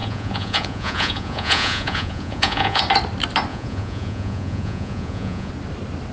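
A few short, irregular clicks and scrapes of a hand tool and metal parts as the spark plug is loosened and taken out of a Kohler cast-iron engine's cylinder head, over the first three and a half seconds.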